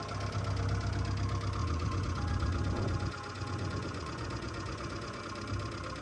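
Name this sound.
car engine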